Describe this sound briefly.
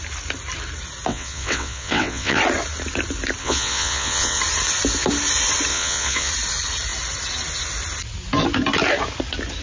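Duck pieces with lemongrass and chilies sizzling in a large metal wok.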